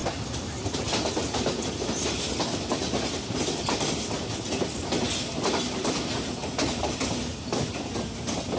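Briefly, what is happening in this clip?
Passenger train running over the track, heard from the moving coach: a steady rumble of wheels on rails with frequent irregular clacks.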